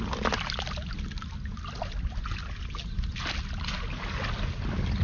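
Water sloshing and splashing, with several separate splashes over a steady low rumble.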